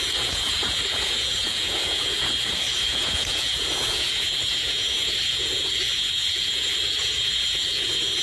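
Steady high-pitched chorus of night insects, an even unbroken buzzing. A single sharp click about three and a half seconds in.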